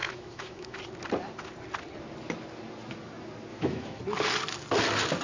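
Light scattered ticks, then from about four seconds in a loud crinkling rustle of paper wrappers and a plastic cup being dumped into a lined trash bin.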